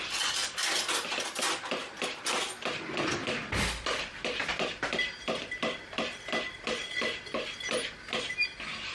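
A spoon stirring a thick tiramisu cream in a large mixing bowl, clicking against the bowl in a steady run of about three knocks a second. One heavier knock comes about three and a half seconds in.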